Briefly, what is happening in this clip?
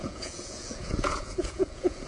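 Oar raft being rowed.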